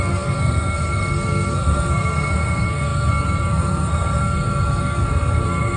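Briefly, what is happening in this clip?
An AgustaWestland AW139 twin-turbine helicopter in flight, heard from inside the cabin: a steady, loud low rumble of rotors and engines, with several steady high whining tones held over it.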